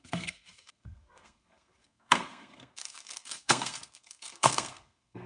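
Crinkling of a plastic wrapper around a microwave burger, in loud bursts, after a few sharp clicks of paper plates being handled. Near the end a microwave oven starts running with a steady hum.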